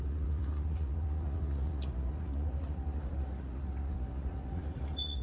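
Steady low rumble of a vehicle's running engine and motion, as heard from inside, with a brief high-pitched sound near the end.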